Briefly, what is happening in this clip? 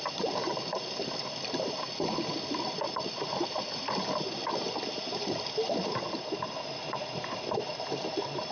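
Underwater ambient sound heard through a camera's waterproof housing.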